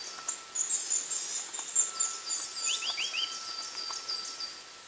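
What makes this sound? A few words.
songbird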